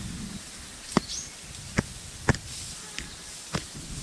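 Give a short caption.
Saw cutting through wood in quick, even back-and-forth strokes: a short bout, a brief pause.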